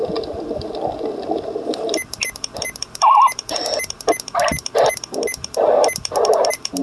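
Sharper Image Design Travel Soother 20 (SI621) playing its built-in nature-sound tracks through its small speaker as they are stepped through: a fireside crackle for about two seconds, then rainforest sounds with quick chirping bird calls, then swells of ocean surf near the end.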